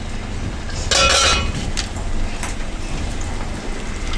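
Gujiyas deep-frying in hot refined oil in a steel kadhai, a steady sizzle. About a second in there is a brief clatter of steel utensils.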